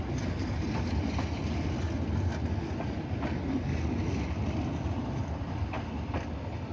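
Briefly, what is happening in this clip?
Narrow-gauge passenger coaches rolling past on the rails: a steady rumble with scattered clicks of wheels over rail joints, easing slightly as the train draws away.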